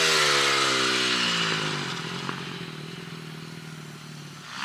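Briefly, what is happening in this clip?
Dirt bike engine revving up and down repeatedly as the bike is ridden around a field.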